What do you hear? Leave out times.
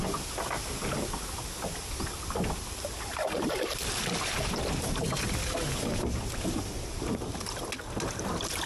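Water hyacinth leaves and stems rustling and swishing as hands push through them beside a small wooden boat, with water sloshing against the hull and wind rumbling on the microphone. The rustles and knocks come irregularly.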